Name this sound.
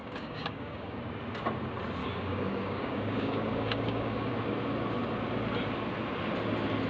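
vehicle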